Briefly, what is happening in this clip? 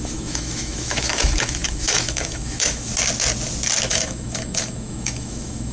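Irregular light clicks and taps of a plastic toy train being knocked and pushed by a baby's hand.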